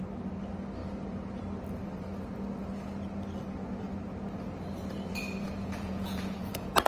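Steady low hum of a ship's machinery in the mess room, with one sharp clink or knock about six and a half seconds in.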